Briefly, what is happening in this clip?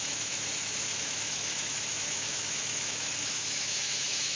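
Band sawmill running steadily while its blade cuts lengthwise through a large albasia log on the carriage: a dense, continuous machine noise over a steady low hum.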